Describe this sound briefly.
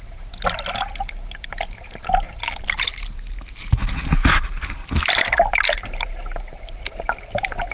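A camera plunging into the sea and held underwater.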